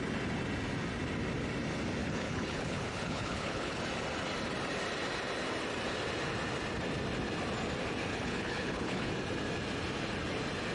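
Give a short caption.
Electric train passing close by.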